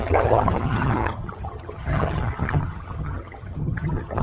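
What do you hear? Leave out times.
Water splashing and lapping against the side of a small inflatable boat, with wind rumbling on the microphone.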